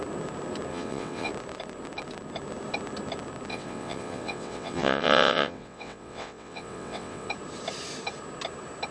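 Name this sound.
turn signal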